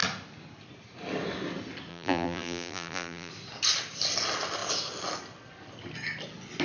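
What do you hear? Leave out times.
Noodles of thukpa soup being slurped, with forks and spoons clinking and scraping against ceramic bowls.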